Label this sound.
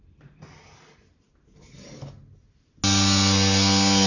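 angle grinder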